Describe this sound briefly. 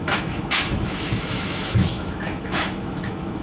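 Kitchen handling sounds: a few light knocks and clicks.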